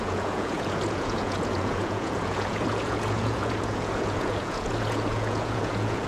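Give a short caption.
Yoshino River rapids rushing steadily.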